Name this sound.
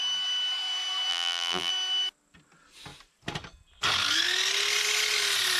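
power saw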